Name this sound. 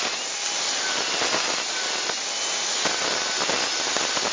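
angle grinder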